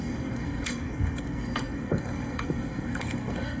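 A few short, sharp clicks of metal pliers against an aluminium e-bike controller casing as a part is worked into its channel, over a steady low hum.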